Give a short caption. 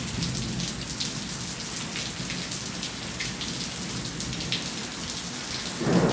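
Steady rain with many close drops spattering.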